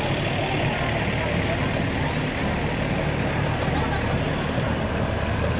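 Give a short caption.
Several diesel farm tractors running at low speed as they roll past in a slow line, a steady low engine sound, mixed with the voices of a crowd of onlookers.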